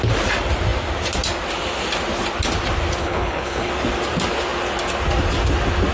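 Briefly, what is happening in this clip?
Scattered knocks and clicks from a mother dog moving about a whelping box beside her newborn puppies.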